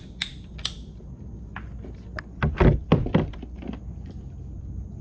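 A few sharp clicks, then a quick cluster of heavy thumps about two and a half seconds in, from handling gear and bait on a plastic kayak's hull while a fishing hook is rebaited.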